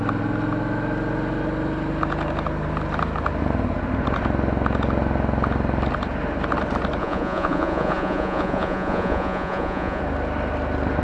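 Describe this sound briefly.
Suzuki DL650 V-Strom's 645 cc V-twin running through a titanium Akrapovic exhaust while riding, its note shifting in steps several times as the rider changes gear and works the throttle.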